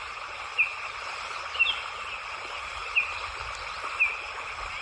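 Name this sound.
bird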